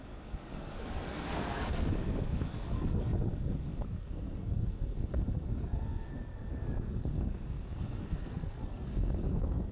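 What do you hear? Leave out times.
Sea surf breaking and washing up the beach in uneven surges, with wind buffeting the microphone.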